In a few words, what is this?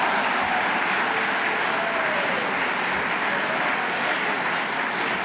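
audience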